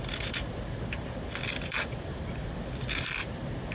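Small Opinel No. 5 knife blade shaving wood off a red cedar pencil: a few faint, short scraping cuts about a second apart, one a sharper tick near the middle.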